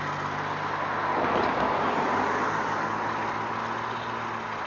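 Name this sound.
diesel locomotive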